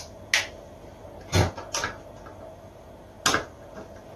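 Scattered light clicks and taps from handling the plastic housing of a Garmin Strike 4 fish finder and a small screwdriver while taking the unit apart. There are about half a dozen sharp clicks, spread out, with the loudest about one and a half and three and a half seconds in.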